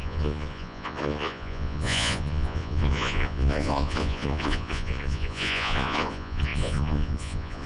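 Deck noise on a small boat: irregular knocks, rubbing and clatter of gear over a low rumble, with a noisy scrape or rustle about two seconds in.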